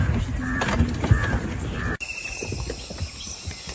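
Crows cawing repeatedly over low rustling, then about two seconds in the sound cuts abruptly to a steady high-pitched insect chorus.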